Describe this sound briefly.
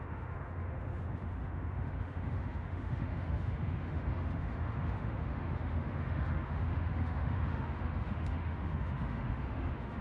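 Steady outdoor background noise.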